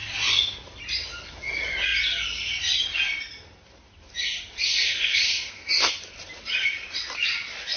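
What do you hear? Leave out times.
Newborn hamster pups squeaking: many short, high chirping squeaks in quick runs.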